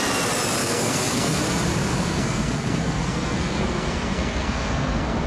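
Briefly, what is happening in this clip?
Airbus A319 jet engines at takeoff power passing by: the sound builds to its loudest.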